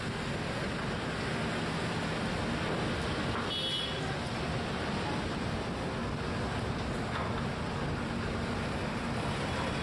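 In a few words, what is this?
traffic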